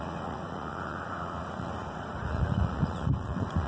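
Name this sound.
microphone noise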